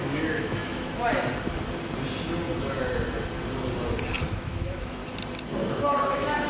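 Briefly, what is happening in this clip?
Indistinct voices of several people talking.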